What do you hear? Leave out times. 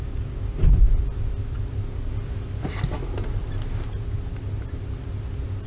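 Small metallic clicks and scrapes of an improvised pick working inside a Peerless handcuff's lock, with the cuff clinking on the wrist.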